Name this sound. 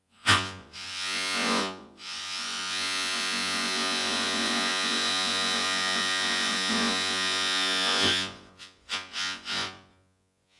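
drill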